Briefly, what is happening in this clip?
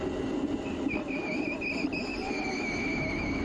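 Razor Crazy Cart electric drift kart driving over concrete: a wavering high electric-motor whine over the steady rumble of its hard wheels and casters on the pavement.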